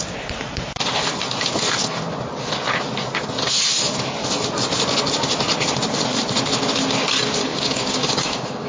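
Risen bread dough being handled in an aluminium bowl and on a plastic tablecloth. Two sharp knocks about half a second in, a brief swish about three and a half seconds in as the dough is turned out onto the table, soft patting and rustling, and a metal click near the end as a steel dough scraper is picked up.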